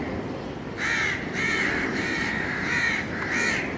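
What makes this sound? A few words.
crow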